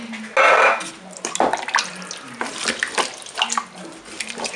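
Canned peeled tomatoes tipped from the tin into the metal bowl of a Cookeo multicooker: a wet splat a little under half a second in, then scattered scraping and tapping of the tin or a spoon against the bowl.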